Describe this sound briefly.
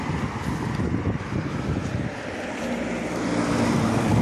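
Road traffic passing on a street.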